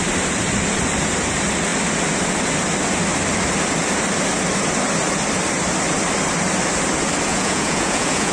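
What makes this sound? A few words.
stream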